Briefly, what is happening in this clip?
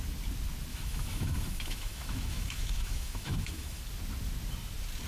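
Wind buffeting the boat-mounted camera's microphone, an uneven low rumble.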